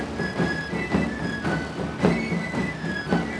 Allauch, France - Fete de la Saint Eloi sortie église
Sortie de la messe pour la Saint Eloi à Allauch
Exit of the Mass for the Saint Eloi in Allauch
26 June 2016, 11:23